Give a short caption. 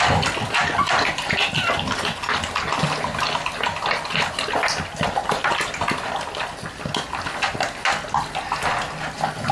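A mother dog licking her newborn puppy: a run of small wet clicks and slurps.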